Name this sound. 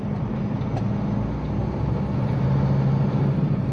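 truck engine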